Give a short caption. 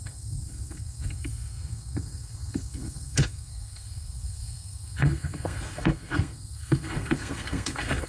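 Scattered knocks and clunks, a dozen or so sharp ones, over a low rumble, with a steady high insect drone behind.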